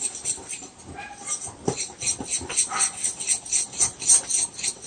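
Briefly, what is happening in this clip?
A wire whisk stirring dry cocoa mix in a glass mixing bowl.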